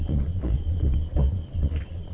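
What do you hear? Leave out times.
Close-up eating sounds of a meal eaten by hand: irregular soft clicks and squelches of chewing and of fingers mixing rice with egg curry on a steel plate, over a low steady hum.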